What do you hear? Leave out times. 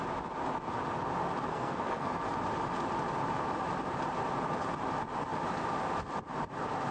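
A car driving along a highway: steady road and wind noise heard inside the vehicle.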